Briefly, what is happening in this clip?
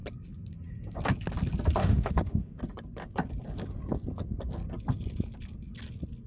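Handling sounds of a small fish being landed and unhooked in a kayak.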